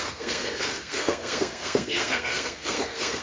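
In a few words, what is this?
footsteps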